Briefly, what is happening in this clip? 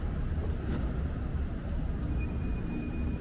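Steady low rumble of downtown street traffic and city noise, with no single sound standing out.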